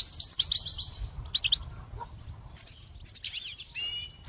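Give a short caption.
European goldfinch singing: a long run of rapid, high twittering and chirping notes with brief pauses.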